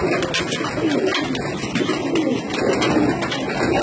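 Domestic pigeons cooing in a loft, a repeated low warble throughout, with scattered sharp clicks.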